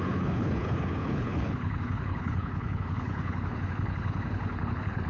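Honda NT1100's 1100 cc parallel-twin engine running at road speed with heavy wind rush. About one and a half seconds in it cuts abruptly to motorcycle engines idling at a standstill, a steady low rumble.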